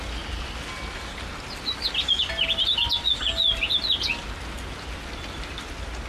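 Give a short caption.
Steady rain with small birds chirping in quick clusters of high, sharp notes.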